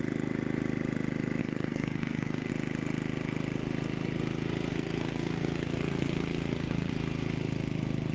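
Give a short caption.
Ariens Sno-Thro snowblower's 5-horsepower Tecumseh Snow King engine running steadily under load while its auger throws snow.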